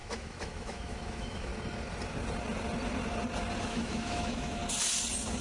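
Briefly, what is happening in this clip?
Heavy electric freight train passing close by.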